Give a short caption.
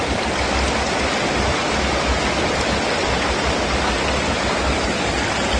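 A steady, even hiss of background noise that holds at the same level throughout.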